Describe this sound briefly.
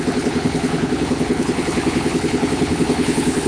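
Sawmill machinery: an engine runs steadily throughout.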